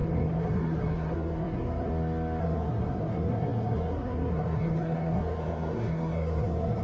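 Boat engine running steadily at an even, unchanging pitch.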